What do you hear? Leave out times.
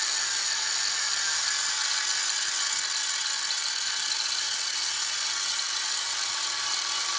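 Electric angle grinder with an abrasive disc grinding the welded steel hub bore of a tractor wheel plate as the plate turns on a lathe.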